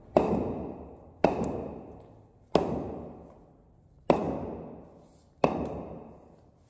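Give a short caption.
A bowling ball dropped again and again onto shoe insoles on a concrete floor.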